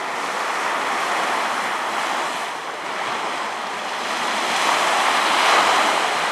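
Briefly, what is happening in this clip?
Small sea waves breaking and washing up on the shore.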